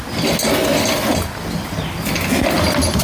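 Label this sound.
cat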